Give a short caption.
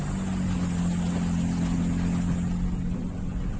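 Car driving through a flooded street in heavy rain, heard from inside the cabin: a steady engine hum under a wash of rain and tyre spray.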